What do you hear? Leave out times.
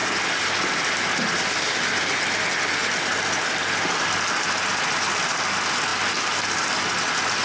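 Chicken pieces sizzling and bubbling in sauce in a frying pan: a steady hiss with faint scattered pops.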